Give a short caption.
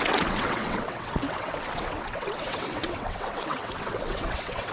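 River water sloshing and swirling around a wading angler, with scattered small splashes and drips.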